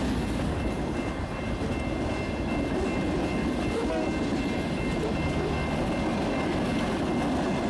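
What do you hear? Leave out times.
Freight train's cars rolling past at close range: a steady, loud rumble and clatter of steel wheels on the rails, with a thin steady high tone running through it.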